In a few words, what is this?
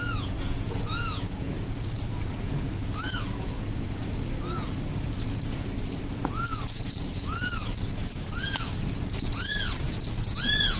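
cat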